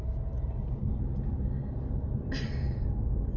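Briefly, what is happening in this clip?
Low, steady rumble inside a car cabin.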